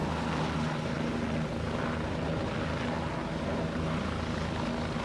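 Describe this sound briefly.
Bell 429 helicopter running close by: the steady, loud noise of its rotor and twin turbine engines.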